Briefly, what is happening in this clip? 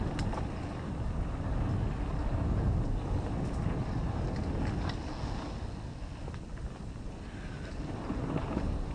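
Riding noise from a mountain bike on a dirt trail: a steady low rumble of wind on the camera microphone and tyres rolling over dirt, with a few light clicks and rattles.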